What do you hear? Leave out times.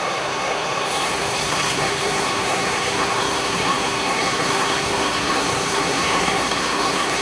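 Norwood LumberPro HD36 portable band sawmill's engine running steadily under load while its band blade cuts through a log.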